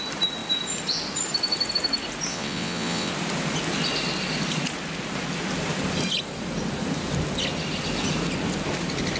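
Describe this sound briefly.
Steady rain falling on tree foliage.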